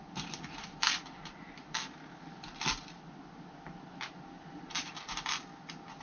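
Small plastic Lego pieces clicking and tapping faintly as a hand picks through and sorts them, a scattered run of light, irregular clicks with a quick cluster near the end.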